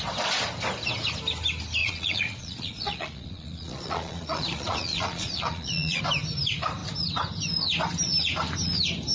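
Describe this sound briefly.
Chickens peeping.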